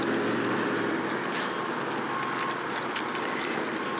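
Road traffic passing: car engines and tyres on the road make a steady hum that eases off a little after the first second.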